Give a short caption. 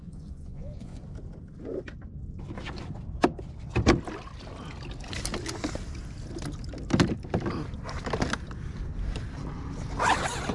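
Scattered knocks, taps and scrapes of a fish and gear being handled on a plastic fishing kayak's deck, over a steady low wind rumble.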